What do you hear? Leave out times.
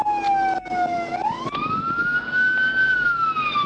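Police siren in a slow wail.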